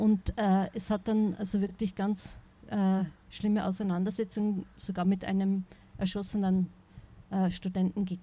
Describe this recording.
Eröffnung Premierentage 2018: Not just for Trees, Christine S. Prantauer